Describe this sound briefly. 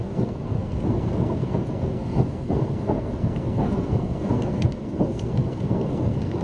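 Steady rumble of a high-speed passenger train heard from inside the carriage while running at speed, with a dense patter of small knocks from the wheels on the rails and a faint steady hum.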